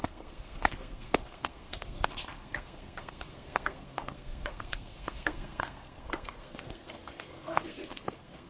Soundscapes > Urban
20251118 PatiTramuntana AdriaMolina
Urban, Ambience, SoundMap